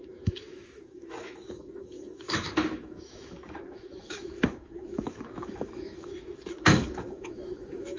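Paper gift bag rustling and crinkling as a small child's hand rummages inside it, with a few soft knocks, the loudest about six and a half seconds in, over a faint steady hum.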